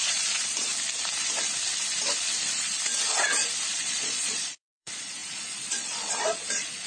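Finely chopped onion sizzling steadily as it fries in hot oil in a pan. The sizzle stops briefly about four and a half seconds in, then carries on a little quieter.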